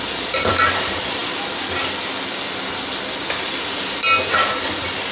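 Beef frying in a pot of onion, tomato and spice masala, sizzling steadily while a metal spoon stirs it. The spoon knocks on the metal pot twice, about half a second in and about four seconds in, each knock ringing briefly.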